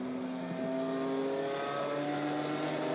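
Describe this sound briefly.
Several historic 1970s–1985 Formula One cars racing on a wet track, their engine notes overlapping and rising in pitch as they accelerate toward and past the listener.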